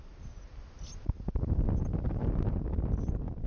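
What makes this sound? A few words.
wind noise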